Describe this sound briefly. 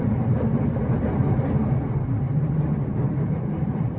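Old wooden tram with nose-suspended traction motors running along street track, heard from inside its cab: wheels clacking over rail joints.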